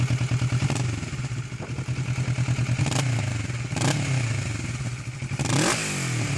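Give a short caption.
Kawasaki ER-6n's 649 cc parallel-twin engine running through an Arrow Race-Tech aluminium silencer with a carbon end cap and matching headers, dB killer fitted and no catalytic converter.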